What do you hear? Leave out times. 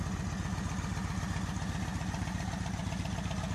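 Yamaha XV1900 cruiser's 1854 cc air-cooled V-twin idling through its exhaust, in two recordings.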